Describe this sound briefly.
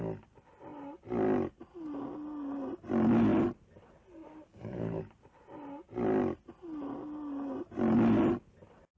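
Rhinoceros calling.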